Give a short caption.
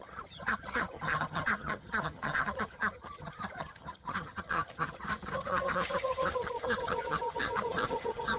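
A flock of chickens and ducks clucking and calling while feeding, with many quick pecking taps.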